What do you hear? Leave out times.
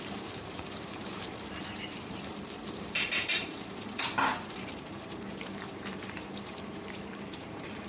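Thick milk-and-butter pasta sauce simmering in a nonstick pan with a steady sizzle, while a metal slotted spoon clinks and scrapes against a steel pot several times as boiled macaroni is scooped into the pan.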